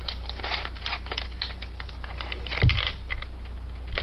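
Small clicks and scrapes from the metal case of a Spencer's logger's tape being turned over by hand, with a soft thud about three seconds in and another near the end.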